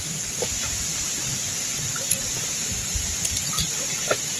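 Steady high-pitched drone of insects, with a few faint clicks and taps as sticks are handled in a stone fire ring.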